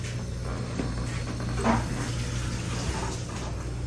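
Steady room background of a fish room: the low, even hum of aquarium air pumps with a faint watery hiss. A brief small sound comes about two seconds in.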